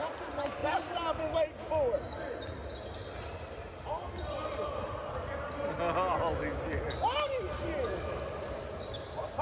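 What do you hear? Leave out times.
Basketball game in a gym hall: a ball bouncing on the hardwood court, short sneaker squeaks from players running and cutting, and players and spectators calling out, all echoing in the large hall.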